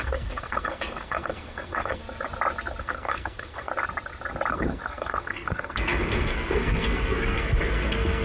two hydrophonic microphones (stereo) lowered into water over a wall.
United Kingdom, European Union, 5 March 2013, 12:45